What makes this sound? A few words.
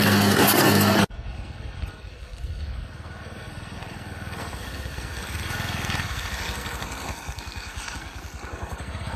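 motorcycle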